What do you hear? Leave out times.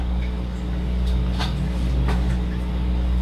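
Steady low hum with a few scattered light clicks of laptop keys being pressed.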